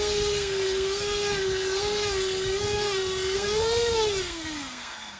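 Brushless electric RC motor spinning a propeller under throttle: a steady whine held with small wavers, rising a little about three and a half seconds in, then winding down in pitch over the last second or so as the throttle is backed off.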